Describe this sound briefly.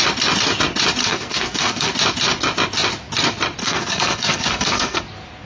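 Manual typewriter being typed on at a fast, steady pace.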